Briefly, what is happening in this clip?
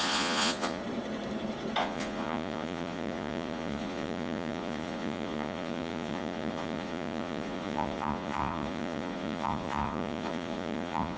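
A body hammer tapping the sheet-metal patch panel on a 1950 Plymouth fender.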